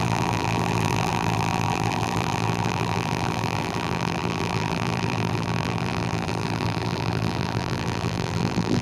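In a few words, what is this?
train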